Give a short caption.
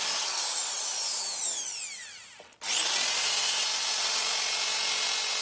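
Electric drill boring into a broken, stuck bolt in a motorcycle frame, in three runs.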